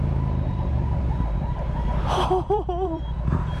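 Yamaha MT-07's 689 cc parallel-twin engine running with a steady low rumble as the bike slows in traffic.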